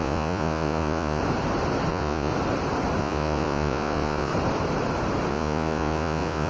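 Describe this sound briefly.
Steady rushing of flowing river water, an even unbroken hiss.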